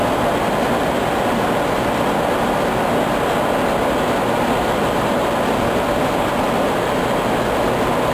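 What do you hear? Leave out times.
Loud, steady engine-room noise of a large two-stroke MAN B&W marine diesel and its Mitsubishi MET turbocharger running.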